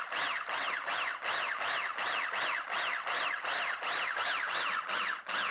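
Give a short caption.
A few clicks as the Bamix hand-blender motor is seated on its food-processor attachment.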